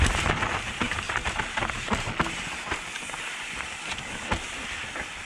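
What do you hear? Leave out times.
Mountain bike descending fast over dry leaves, dirt, roots and stones: tyres crackling through the leaf litter and the bike rattling over the bumps.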